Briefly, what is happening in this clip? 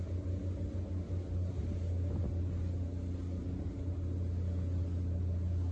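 Twin outboard engines of a Hydra-Sports 28 boat running steadily under way, a strong low drone over a constant rush of wind and water.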